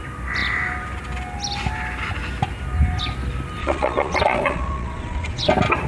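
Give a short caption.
Chickens calling, along with sharp knocks from a knife slicing a peeled bottle gourd by hand. The gourd pieces drop into an aluminium pot.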